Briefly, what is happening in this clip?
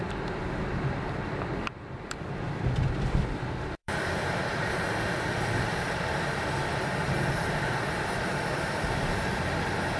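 Steady engine and tyre noise heard inside a 2010 Chevy Cobalt's cabin while driving on a snow-covered highway, with a few light bumps.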